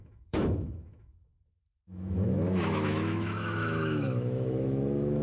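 Two quick falling swooshes, then after a moment of silence a car engine revving hard as it speeds away, its pitch climbing and dipping, with a screech of tyres.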